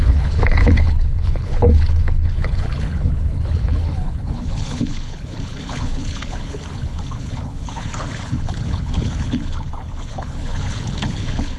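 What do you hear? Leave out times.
Wind buffeting a microphone on a small sailing dinghy, with water washing along the hull as the boat sails.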